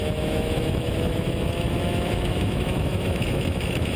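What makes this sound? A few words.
race car engine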